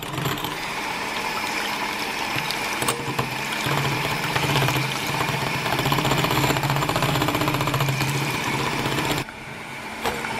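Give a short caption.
Bosch 350 W electric hand mixer running steadily, its beaters whipping egg whites and sugar into stiff meringue.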